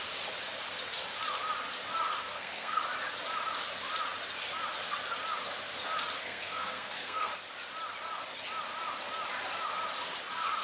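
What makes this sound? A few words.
guinea pig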